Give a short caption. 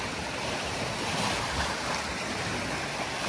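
Small sea waves washing and splashing against shoreline rocks and driftwood, with wind buffeting the microphone.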